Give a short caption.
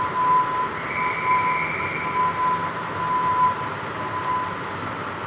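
Volksbus Ayco Orion coach's diesel engine running as the bus reverses out of its bay.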